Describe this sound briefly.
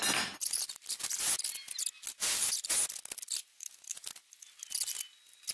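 Handling noise at a workbench: small metal parts rattling and clinking in a plastic case.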